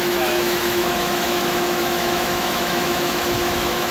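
Steady mechanical hum with a constant tone, a second higher tone joining about a second in, from machinery running in the workshop.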